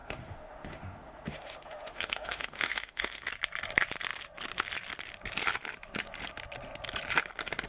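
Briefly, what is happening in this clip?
Foil wrapper of a 2009-10 Panini Classics basketball card pack crinkling and tearing as it is opened by hand.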